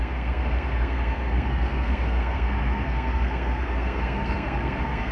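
Diesel-electric GE Dash 9-40BBW locomotives at the head of a pulp train approaching, a steady low rumble with a thin steady whine above it.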